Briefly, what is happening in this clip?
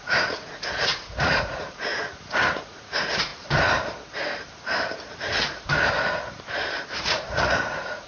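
A woman breathing hard through a set of switch lunges.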